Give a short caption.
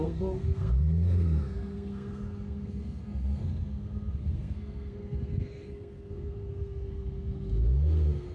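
Jeep Wrangler's engine revving hard as the vehicle struggles through soft dune sand.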